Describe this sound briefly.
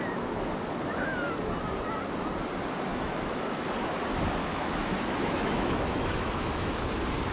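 Surf at the shoreline: small waves breaking and washing up the sand in a steady, continuous wash.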